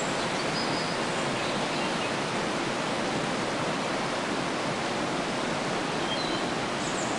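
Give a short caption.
Rushing water of a mountain waterfall and stream.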